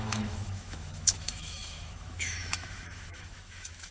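Steady low background hum with a few faint clicks, fading away toward the end.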